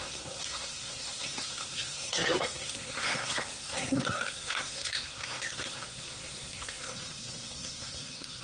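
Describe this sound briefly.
A spoon scraping and clinking against a rice pot, working loose the crispy scorched rice crust from the bottom.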